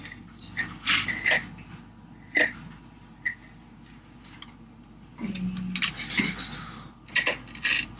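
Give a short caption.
Fillet knife cutting along a northern snakehead's scaly skin and flesh on a plastic cutting board.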